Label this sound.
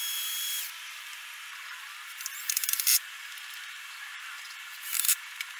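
cordless drill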